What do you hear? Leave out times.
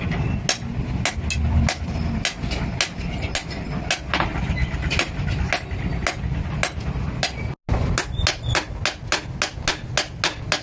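Hand hammers striking a red-hot steel blade cut from a chainsaw bar on an anvil, forging it into a cane-cutting knife: a run of sharp ringing blows.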